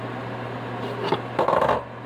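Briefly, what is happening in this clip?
Steady fan-like hum.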